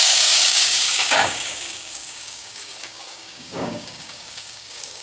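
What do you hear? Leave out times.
A hot frying pan on the stove sizzling.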